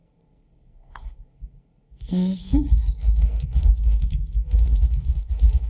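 Computer keyboard typing: a quick run of key clicks that starts about two seconds in, after a near-silent pause.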